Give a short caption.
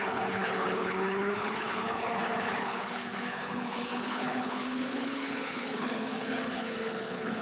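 A pack of four-cylinder dirt-track stock cars racing together, several engines running hard at once, their pitches overlapping and rising and falling continuously.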